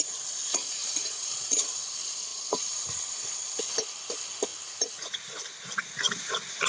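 Flat metal spatula scraping and knocking against a metal karahi as fried brinjal is stirred and mashed in hot oil, over a steady sizzle. The strokes come faster, about three a second, in the last couple of seconds.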